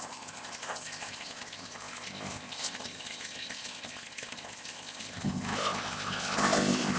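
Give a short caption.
Water streaming from a faucet hose into the tub of a portable washing machine as it fills.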